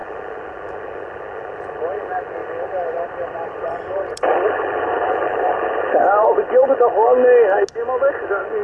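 Yaesu FT-710 HF transceiver receiving a single-sideband voice on 40 m (7.145 MHz LSB) through its speaker: band-noise hiss with a distant station talking. About halfway there is a click as the antenna is switched to the JPC-12, and the hiss and voice grow louder. Near the end another click switches back to the loop-on-ground antenna.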